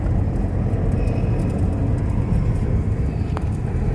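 Steady low rumble of engine and tyre noise inside a moving car's cabin while driving on a paved road.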